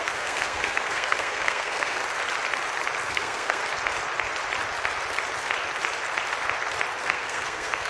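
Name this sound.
audience applause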